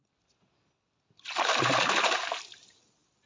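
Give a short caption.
A fish thrashing at the water's surface.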